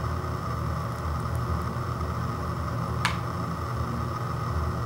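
Steady low hum and hiss of background noise, with a single sharp click about three seconds in.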